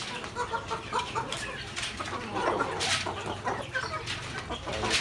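A flock of native Filipino backyard chickens (manok Bisaya) clucking, with many short, scattered calls from several birds.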